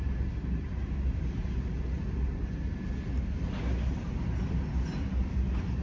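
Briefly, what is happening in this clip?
Freight train of gondolas, tank cars and covered hoppers rolling steadily past, with a continuous rumble of steel wheels on rail.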